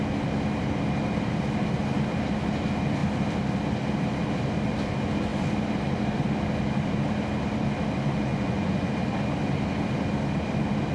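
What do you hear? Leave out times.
NABI 40-SFW transit bus heard from inside the cabin, its Cummins ISL9 diesel engine running in a steady drone at an unchanging pitch.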